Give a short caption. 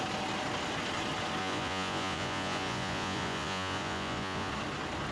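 International DT530E 8.7-litre inline-six diesel of a 1999 International 4900 dump truck running steadily.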